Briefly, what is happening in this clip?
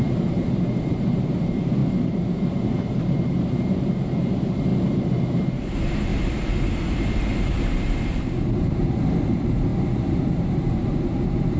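Steady in-flight cabin noise of a Boeing 777-300ER heard from a window seat beside the engine: the rush of airflow and the hum of its GE90-115B turbofans.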